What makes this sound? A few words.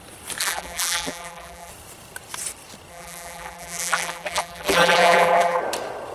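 can launcher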